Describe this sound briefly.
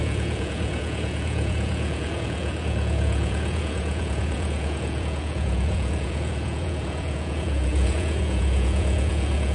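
Farmall tractor engines running at idle.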